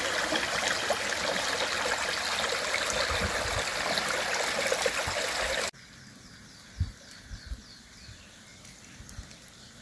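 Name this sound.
stream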